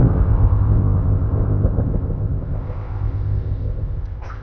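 BMW 135i's turbocharged straight-six through a race catback exhaust with the muffler removed, heard from inside the cabin while driving: the engine pulls loudly with a short rise in pitch at the start, then eases to a steadier drone near the end.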